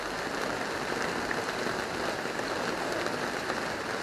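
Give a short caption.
A steady, even hiss of background noise with no shot and no other distinct event.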